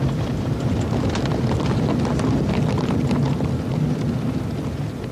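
Car driving, heard from inside the cabin: a steady low rumble of engine and road noise, with a few faint clicks.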